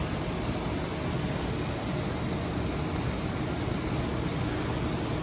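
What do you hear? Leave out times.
Water from a Jay R. Smith ground hydrant running through a hose and spraying out onto concrete: a steady hiss as the rebuilt hydrant is opened for a flow test.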